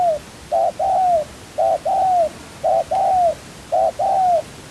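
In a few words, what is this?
spotted dove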